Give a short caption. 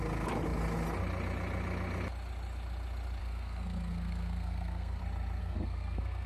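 JCB 3DX backhoe loader's diesel engine running steadily, with a few sharp metallic knocks from the working machine.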